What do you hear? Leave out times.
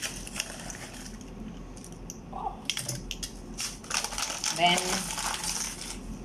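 Foil-lined coffee pouch crinkling in bursts as it is handled and folded, with light clicks of plastic measuring spoons against a glass cup.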